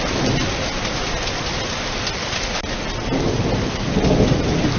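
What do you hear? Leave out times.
Steady rain falling on a wet surface, an even hiss of drops.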